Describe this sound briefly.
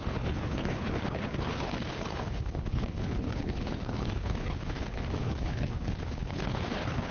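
Steady drone of a DJI F550 hexacopter's six electric motors and propellers, picked up by the camera riding on the craft, with wind buffeting the microphone.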